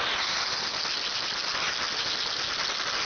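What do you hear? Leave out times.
Handheld angle grinder with an abrasive disc grinding the edge of a forged steel knife blade.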